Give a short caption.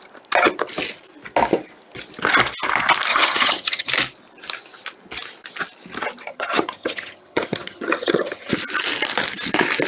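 Clear plastic shrink-wrap being torn and crumpled by hand off sealed trading-card boxes: irregular crinkling and tearing rustles with a few short pauses.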